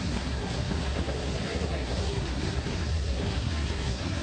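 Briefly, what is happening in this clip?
Freight cars of a passing train (boxcars and tank cars) rolling by close up: a loud, steady rumble and rattle of steel wheels on the rails.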